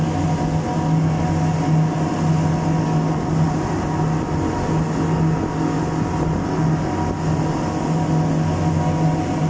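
Three outboard motors running steadily at speed on a fast boat: a constant low engine drone over the rush of the wake's water.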